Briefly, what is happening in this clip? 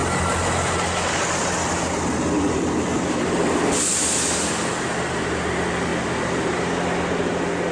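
Diesel multiple-unit trains at a station platform: a Class 158 DMU's engines running.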